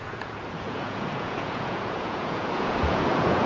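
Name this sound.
surf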